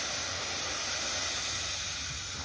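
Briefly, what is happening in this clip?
A standing steam locomotive venting steam.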